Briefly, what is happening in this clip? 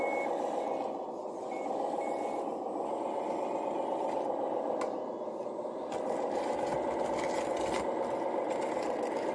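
RC scale wheel loader's hydraulic pump and motors whining, the pitch dipping and rising as it works, with a reversing beeper sounding in three short runs of beeps as it backs up.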